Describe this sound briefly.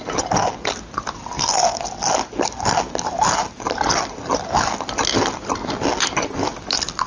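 Crunching and chewing of crispy deep-fried crabs, the fried shells cracking between the teeth in a dense, irregular run of crisp crunches.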